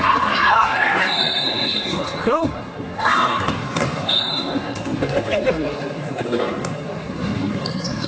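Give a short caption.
Basketball being dribbled and bounced on a hardwood gym floor, with voices calling and shouting throughout, all echoing in a large gym.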